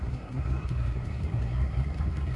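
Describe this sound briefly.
Diesel engines of a loaded dump truck and an excavator idling steadily.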